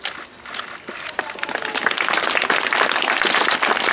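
Crowd applauding, starting thin and swelling into a dense patter of clapping about one and a half seconds in.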